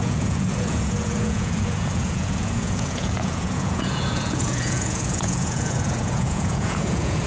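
Crickets chirring steadily, with a low rumble and a few faint clicks.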